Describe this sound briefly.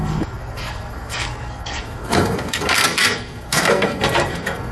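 Rusty sheet-metal lower cowl panel of a 1965 Ford Mustang scraping and clanking in irregular bursts as it is wrenched free of the body.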